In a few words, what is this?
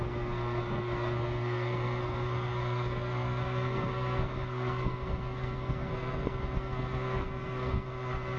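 outboard motor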